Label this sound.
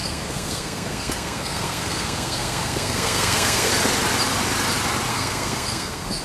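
traffic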